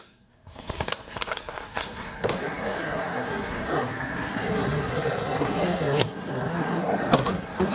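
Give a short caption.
Handling and cutting of a printed sign face's plastic backing film.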